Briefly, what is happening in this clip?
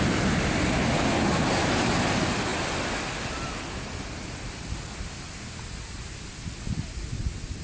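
Ocean surf.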